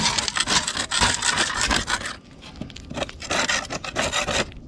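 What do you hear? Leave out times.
A metal scraper scraping flaking paint and crumbling render off the top of a cement wall, in quick repeated gritty strokes with short pauses between runs. The render comes away easily because it has gone to sand underneath.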